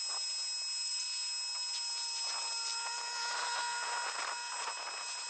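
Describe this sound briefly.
Portland 1750 psi electric pressure washer running with a steady high whine over the hiss of the spray.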